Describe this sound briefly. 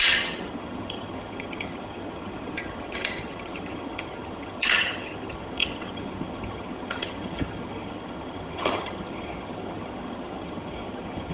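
Scattered light clicks and taps of small plastic parts being handled on a workbench while an LED spotlight driver is reassembled.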